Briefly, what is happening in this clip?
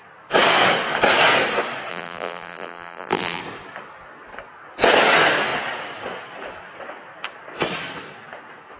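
Heavy Load 'Hellraiser' 500g 16-shot double-breaker fireworks cake firing.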